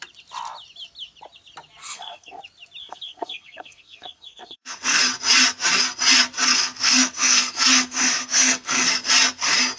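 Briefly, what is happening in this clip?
Chickens clucking with chicks cheeping in rapid high peeps.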